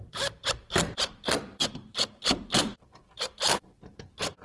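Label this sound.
cordless driver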